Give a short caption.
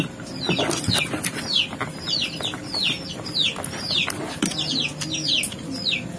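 Small clicks and taps of a screwdriver and screws against the plastic sprayer housing as the water pump's mounting screws are taken out. Behind them, birds chirp constantly.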